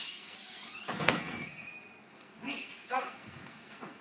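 Two karate students moving through a kata on a wooden floor: a loud, sudden swish and thud of gis and bare feet about a second in as they step into a front stance and punch, followed by two short voice sounds near the end.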